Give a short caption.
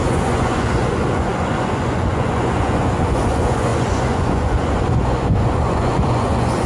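Seibu 40000-series electric train passing through a station at speed.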